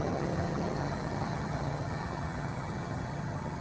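A vehicle engine idling with a steady low sound and no changes in speed.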